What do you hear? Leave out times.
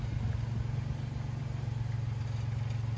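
Off-road vehicle's engine running steadily at low revs, a constant low hum that barely changes pitch.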